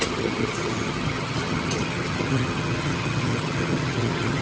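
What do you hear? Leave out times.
Steady mechanical hum, like a room fan, all through.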